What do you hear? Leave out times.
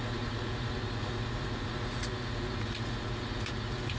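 Wallpaper being pressed and smoothed onto a wall by hand.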